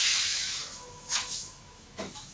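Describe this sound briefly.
A cloth duster wiping a chalkboard clean.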